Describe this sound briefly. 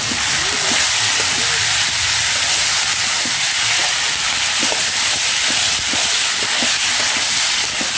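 Vegetables frying in oil in an iron karahi: a steady sizzle, with a metal spatula scraping and clicking against the pan.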